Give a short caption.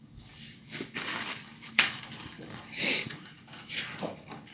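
Scattered rustles and knocks of packaging and statue parts being handled.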